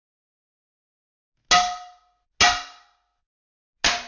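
Two metallic clangs of a frying pan striking someone's head, about a second apart, the first coming about one and a half seconds in; each rings briefly before dying away.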